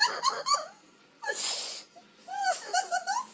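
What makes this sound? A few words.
laughter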